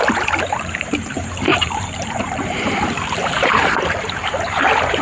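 Shallow water splashing and sloshing in irregular bursts, with a sharper splash about one and a half seconds in and a few more near the middle.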